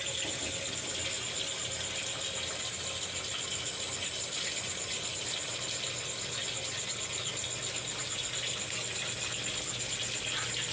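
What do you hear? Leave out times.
Steady aquarium aeration: air bubbling from an airstone over a constant hum and a high-pitched whine from the tank's pump.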